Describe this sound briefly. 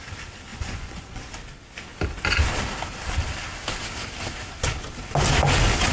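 Degus rustling and crinkling paper towel and hay as they drag nesting material about, in irregular scrabbling bursts.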